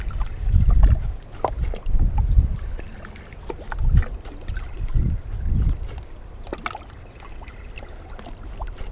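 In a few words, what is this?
wind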